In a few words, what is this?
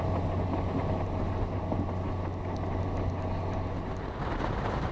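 outboard motor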